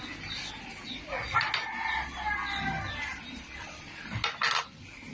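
A rooster crowing: one long call starting about a second in. Two sharp knocks come with it, one during the crow and one near the end.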